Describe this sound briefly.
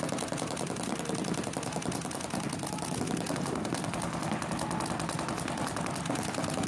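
Paintball markers from several players firing rapidly and continuously, a dense, unbroken stream of pops.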